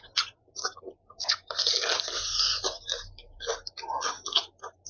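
Close-up eating sounds of crispy breaded fried chicken: irregular crunching and crackling of the breading as it is chewed and torn apart, loudest and densest for about a second around the middle.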